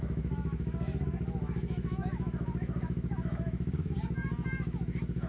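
Sport motorcycle engine idling loudly and steadily with an even, rapid pulse.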